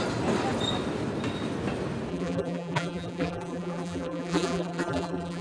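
Freight train cars rolling past: a steady rumble of steel wheels on rail, with irregular clacks as the wheels cross the rail joints. The sharpest clack comes nearly four and a half seconds in.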